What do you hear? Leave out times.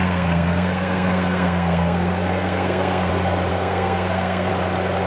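Engine of a Kubota DC70 combine harvester refitted as a tracked rotary tiller, running steadily under load while tilling flooded paddy mud.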